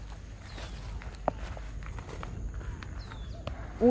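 Footsteps through dry grass and brush: a scatter of soft crunches and clicks, with one sharper snap about one and a half seconds in.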